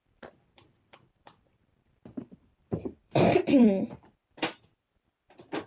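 A person gives a short cough or throat-clear about three and a half seconds in, the loudest sound here. Around it are a few light clicks and taps from plastic and silicone fidget toys being handled.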